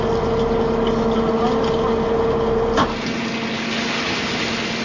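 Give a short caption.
Small fishing boat's engine running steadily with a constant hum.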